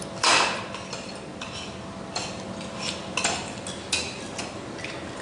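Tableware clinking: one sharp clink with a short ring about half a second in, then a few faint taps of dishes and cutlery over low room noise with a faint steady hum.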